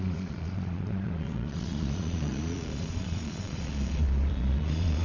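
Aerosol carbon cleaner sprayed through a straw nozzle onto spark plugs, in hissing bursts: one of about two seconds near the middle and a shorter one near the end. A low rumble runs underneath and grows louder in the last two seconds.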